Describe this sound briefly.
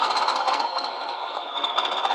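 Recorded Class 20 diesel engine sound from a DCC sound decoder, played through the small speaker of a model locomotive, running steadily as the engine warms up during its cold start.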